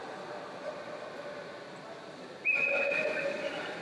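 A single steady whistle blast, starting suddenly about two and a half seconds in and lasting about a second, over the low murmur of the hall.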